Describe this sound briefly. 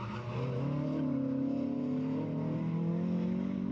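Renault Clio II hatchback driven hard on a tarmac course: the engine revs up and drops back again and again through acceleration, gear changes and braking for the corners, with the tyres squealing at times.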